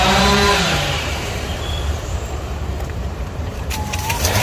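A motor running with a steady pitched drone that winds down about a second in and winds back up near the end.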